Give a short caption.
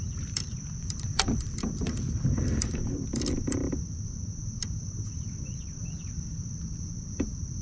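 A steady high-pitched insect drone over a low rumble, with scattered light clicks and a few faint chirps.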